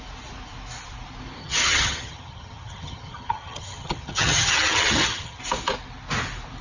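Motor oil pouring from a quart bottle into an engine's valve-cover oil filler, the first quart going into an empty pan: two hissing rushes of oil and air gulping through the bottle neck, then two sharp clicks of the bottle against the filler near the end.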